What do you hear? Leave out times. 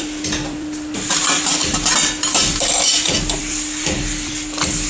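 Stainless steel tumblers clinking and knocking against each other and the shelf as they are picked up and set down.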